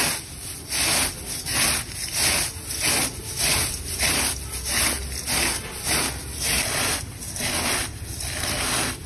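Rhythmic scraping strokes, about two a second, steady throughout.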